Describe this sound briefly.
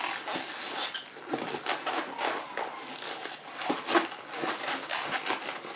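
260 latex modelling balloons squeaking, creaking and rubbing as hands twist and press them into petals.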